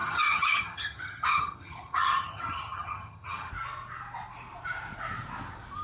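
A French bulldog puppy gives several short, high yips and barks in the first couple of seconds, then softer high whines and whimpers.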